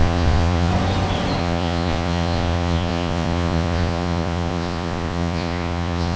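Steady low street-ambience hum with a faint held tone, and a few short faint bird chirps scattered high above it.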